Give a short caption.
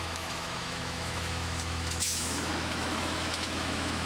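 Concrete pump running steadily, its engine giving a loud low drone with steady hum tones.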